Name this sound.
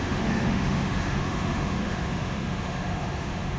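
wheel loader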